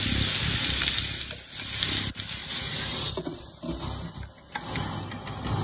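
Pork ribs sizzling in a hot stainless-steel oval pan: a steady high hiss with a few faint pops, easing slightly in the second half.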